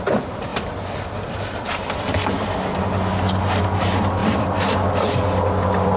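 Handling noises as a plastic trim piece is fitted at the car's engine bay: a few light clicks and knocks, the sharpest about two seconds in, with cloth rustling on the bodywork. A steady low hum comes in about halfway and holds.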